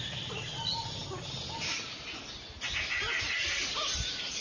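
A roosting colony of flying-fox fruit bats, many screeching and chattering at once, the din growing louder about three seconds in.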